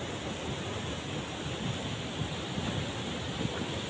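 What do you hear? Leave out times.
Waterfall plunging into a shallow rocky pool, a steady rush of falling and splashing water.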